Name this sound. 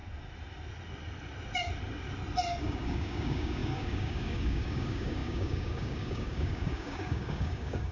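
electric locomotive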